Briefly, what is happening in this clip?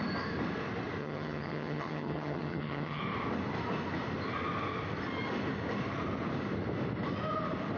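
Passenger train running through a rail tunnel, heard from an open carriage doorway: a loud, steady rumble of wheels on rails, echoing off the tunnel walls.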